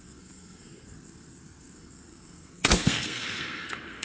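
A single shot from a suppressed Savage Ultralite bolt-action rifle in 280 Ackley Improved, about three seconds in: a sharp crack, a second crack a fraction of a second later, and a tail of echo fading over about a second. A short click follows near the end.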